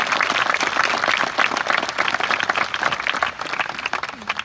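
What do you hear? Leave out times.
Crowd applauding, with many individual hand claps close by standing out sharply.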